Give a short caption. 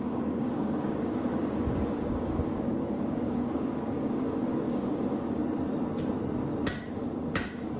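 Propane forge burners run with a steady rushing noise.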